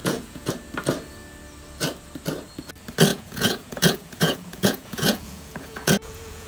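Coconut half scraped against the serrated metal blade of a traditional seated coconut scraper, in quick rhythmic rasping strokes about two a second, grating out the white flesh; the strokes stop about a second before the end.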